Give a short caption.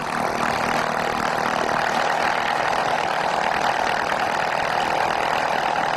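Small hand-held tool pecking the face of a granite millstone in a fast, steady, continuous rattle, dressing the stone's grinding surface.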